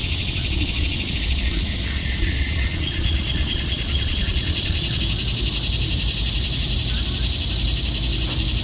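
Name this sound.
insects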